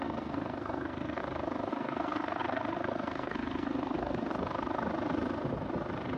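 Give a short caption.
Twin-turbine Leonardo AW139 rescue helicopter close by, its rotor noise a steady, loud beating drone.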